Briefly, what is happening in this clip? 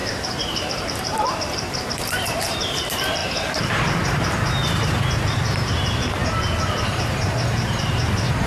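Forest ambience.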